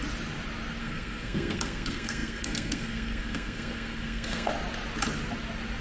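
Scattered light metallic clicks and ticks as the needle of a heavy-duty FIBC big bag sewing machine is threaded by hand, over a steady low hum. The two sharpest clicks come a little past halfway through.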